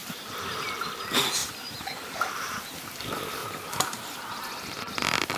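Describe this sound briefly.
Staffordshire bull terrier puppies making small growls and grunts as they play-fight in long grass.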